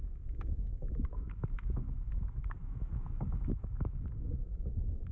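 Water rushing past a submerged camera housing on a moving kayak: a muffled, steady low rumble, with many small clicks and knocks scattered throughout.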